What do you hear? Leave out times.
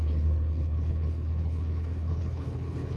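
Motor vehicle engine running with a steady low rumble, its pitch stepping down or up a few times.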